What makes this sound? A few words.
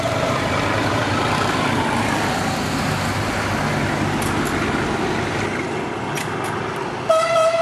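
train horn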